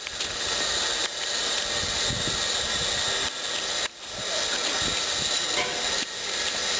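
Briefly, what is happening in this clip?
Steady steam hissing from the standing six-coupled tank steam locomotive No. 28 'Badenia', broken by several brief dropouts after which the sound fades back in.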